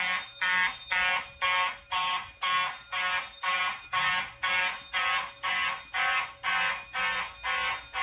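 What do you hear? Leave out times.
Fire alarm horns, Simplex horn-strobes among them, sounding together in march-time code.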